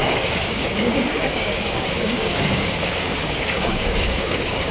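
Steady rushing water.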